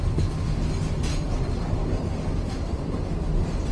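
Train running along the track: a steady low rumble with a few sharp rail clicks.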